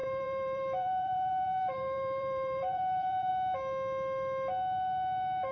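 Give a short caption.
Railway level-crossing warning alarm, the old PCL 138 type, sounding a steady two-tone pattern.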